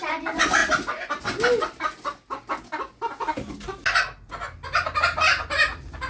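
Chickens clucking in a quick series of short calls.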